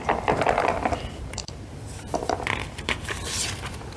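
Paper rustling with scattered small clicks and taps as a draw card is pulled from a box and handled on a table.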